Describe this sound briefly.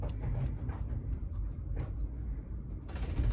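Hands fitting a brass air-assist nozzle onto a laser module's head make small scattered clicks and ticks of metal parts.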